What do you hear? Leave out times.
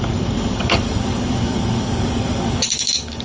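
Small metal wallet-chain hardware (a swivel snap hook and ring) clicking and clinking as it is handled.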